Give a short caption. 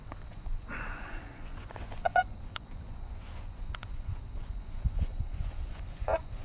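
A grass-and-soil plug is pressed back into its hole with a short rustle.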